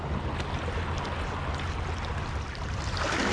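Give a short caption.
River water churning and rushing at the edge of a muddy bank, mixed with wind rumble on the microphone.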